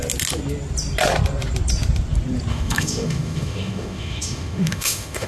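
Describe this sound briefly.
Crab shells and legs being snapped and cracked apart by hand: a string of separate sharp cracks.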